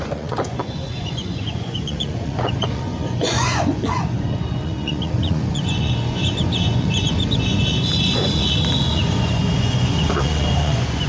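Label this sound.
chicks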